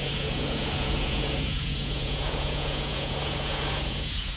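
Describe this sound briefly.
Gravity-feed airbrush spraying paint: a steady air hiss that swells and eases in strength, over a low steady hum.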